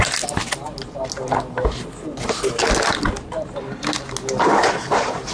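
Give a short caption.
Trading cards being handled on a tabletop: quiet, scattered rustles, slides and light taps as cards are set down and moved.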